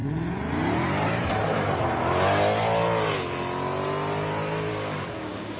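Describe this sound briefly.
Mercedes-AMG car engine revving hard with tyres screeching in wheelspin.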